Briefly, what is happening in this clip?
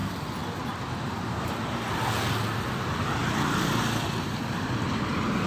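Road traffic noise, steady, with vehicles including a motorbike passing close by, each pass swelling and fading.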